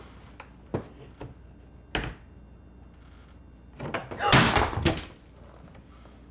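A framed picture falls from the wall and crashes down, its glass cracking, about four and a half seconds in, with a few quick impacts in a row. Before that come a few light knocks as the frame is handled against the wall.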